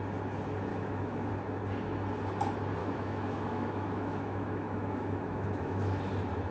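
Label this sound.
machinery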